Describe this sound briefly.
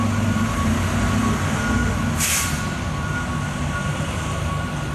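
A fire engine and a box ambulance back into their station bays, each truck's backup alarm beeping at a slightly different pitch.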